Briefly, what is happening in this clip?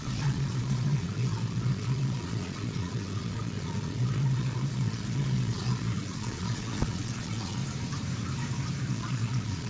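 Steady running, bubbling water over a low, even hum, like a circulating pump.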